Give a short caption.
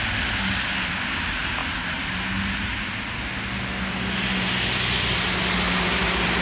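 Cars driving past on a snowy street.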